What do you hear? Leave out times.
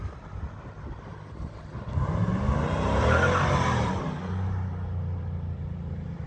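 Cars with loud exhausts accelerating past one at a time, in a few short cuts; each pass swells and fades as the engine note bends.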